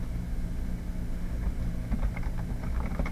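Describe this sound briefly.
Typing on a computer keyboard.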